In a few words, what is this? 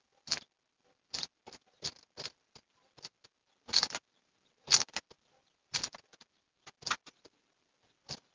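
pigeon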